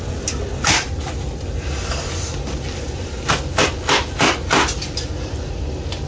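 Sharp kitchen knocks: one about a second in, then a quick run of five, about four a second, over a low steady hum.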